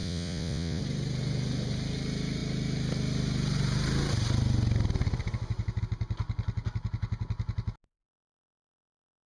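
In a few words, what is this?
ATV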